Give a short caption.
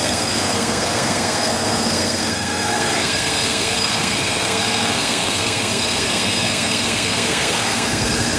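Daewoo Ace V400 vertical CNC machining centre running a test program: a steady mechanical hiss with high whining tones from the machine's spindle and drives.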